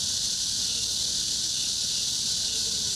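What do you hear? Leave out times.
A dense, steady, high-pitched chorus of summer insects.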